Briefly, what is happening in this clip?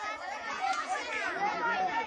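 Many children's voices chattering and calling out at once, overlapping with no break.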